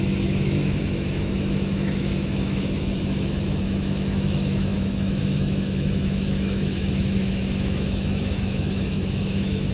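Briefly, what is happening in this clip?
Motor of a grass trimmer running at a steady speed, a constant engine drone that holds one pitch without revving.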